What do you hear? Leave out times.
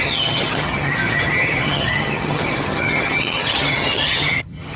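Several songbirds chirping and calling over a steady background hiss of woodland ambience.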